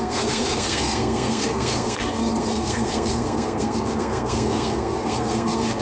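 Fingers rubbing shaving lather into two days' beard stubble: faint, quick, wet rubbing strokes, with a small click about two seconds in.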